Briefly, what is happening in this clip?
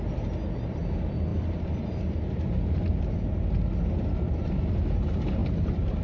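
Steady low rumble of engine and tyre noise from a vehicle driving along a rough, patched country road, with a few faint knocks.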